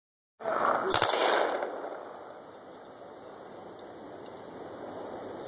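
M249 light machine gun (5.56 mm) firing one short burst from its bipod, about half a second in: a few shots in quick succession, trailing off in echo over the next second. This is a three-round zeroing burst.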